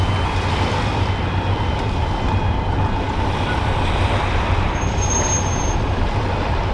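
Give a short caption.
Steady low drone of large ships' engines across the water, over harbour background noise.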